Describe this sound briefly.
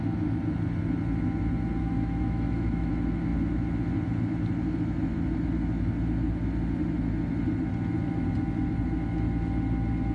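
Steady jet-engine noise inside the cabin of a Boeing 767-300ER climbing after takeoff, heard from a seat beside the wing.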